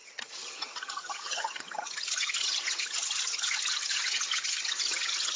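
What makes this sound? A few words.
water spray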